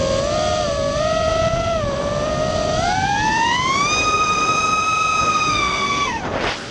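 FPV mini quadcopter's electric motors and propellers whining over a rush of wind noise. The pitch climbs from about one and a half seconds in as the throttle goes up, holds high, then falls sharply near the end as the throttle comes off.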